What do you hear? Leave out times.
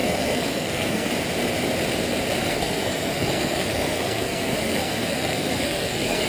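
Steady rushing of a nearby waterfall, a constant even noise with no breaks.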